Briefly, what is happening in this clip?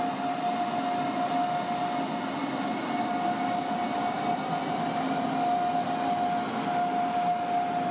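Electric locomotive hauling an intermodal freight train of truck trailers on rail wagons, approaching along the track and passing close by, growing steadily louder. A constant high tone runs through it.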